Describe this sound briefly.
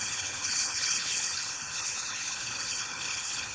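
Jeweller's oxy-fuel soldering torch hissing steadily as its flame heats the solder joints on a silver buckle.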